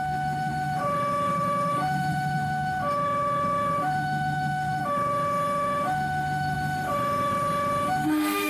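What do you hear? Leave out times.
Railway level-crossing warning bell sounding a steady, repeating two-tone chime.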